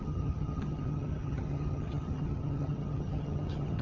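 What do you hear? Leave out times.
Steady low rumble inside the cabin of a Boeing 737 MAX 8, heard from a window seat, with a thin steady whine above it and a few faint clicks.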